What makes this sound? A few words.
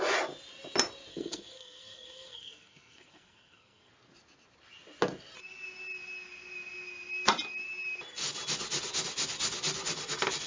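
hammer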